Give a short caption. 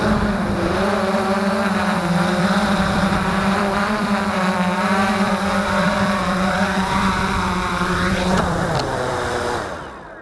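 Freex Skyview quadcopter's motors and propellers whining steadily in flight, the pitch wavering up and down as the drone manoeuvres, picked up by the onboard camera.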